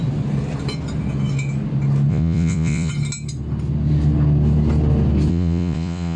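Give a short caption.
A motor running steadily with a low, even hum, mixed with indistinct voices and a few light clicks of handling.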